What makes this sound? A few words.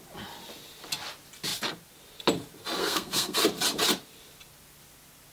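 hand plane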